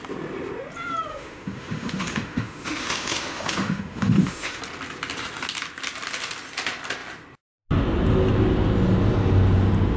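A domestic cat meows about half a second in, one rising-then-falling call, amid scattered light clicks. After a short break, the steady low hum of a car cabin on the move.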